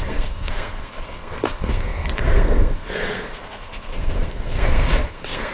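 Eraser rubbing on sketchbook paper to clear stray pencil lines from a drawing, in short irregular strokes with a few light taps.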